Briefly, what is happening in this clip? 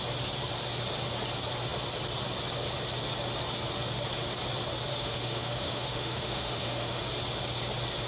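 Kitchen tap running steadily, a full stream of water pouring into the sink, with a low steady hum underneath.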